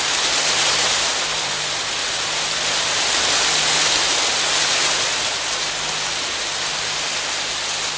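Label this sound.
rain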